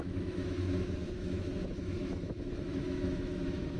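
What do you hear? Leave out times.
Motorboat engine running steadily at speed, a constant low drone with an even pitch.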